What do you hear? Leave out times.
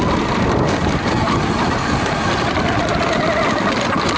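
Sur Ron X electric dirt bike riding over a dirt trail.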